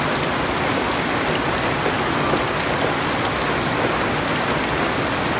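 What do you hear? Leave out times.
Steady rain falling on garden foliage and wet ground: an even hiss with no breaks. A few faint short tones come through here and there.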